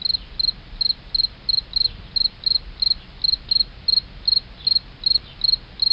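A cricket chirping faintly and steadily, short high chirps at about three a second, over a low background hum.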